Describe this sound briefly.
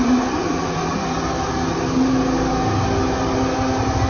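Handheld hair dryer blowing steadily on a customer's hair, a loud even rush of air over the hum of its motor.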